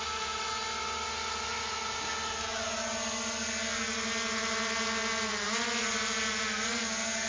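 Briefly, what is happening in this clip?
Small folding quadcopter drone's propellers buzzing overhead, a steady many-toned whine that grows louder as it comes down close.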